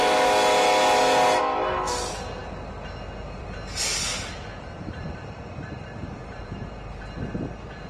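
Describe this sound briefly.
Union Pacific freight train rolling past, its wheels and locomotive engines making a steady rumble that slowly fades.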